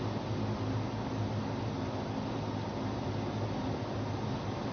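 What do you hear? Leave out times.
Steady cabin drone of a Dash 8-Q300's Pratt & Whitney Canada PW123 turboprop engines and propellers at taxi power, a low hum with a strong propeller tone.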